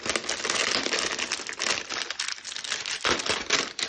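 Crinkly packaging rustling and crackling as items are pulled out of a freshly opened pack, with one sharper crackle about three seconds in.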